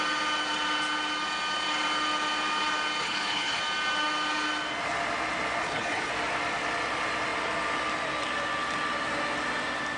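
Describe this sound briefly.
Farm machinery running: a cabbage harvester's engine and conveyor with a steady, many-toned hum.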